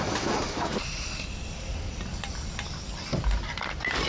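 Hollow concrete block being set down and shifted on gravel: a few knocks and a gritty scrape starting about three and a half seconds in, after a quieter stretch with a few faint clicks.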